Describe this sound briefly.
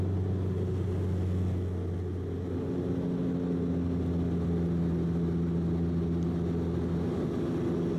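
Cabin drone of a De Havilland Dash 8 Q400's turboprop engines and propellers during the climb after takeoff, heard inside the passenger cabin.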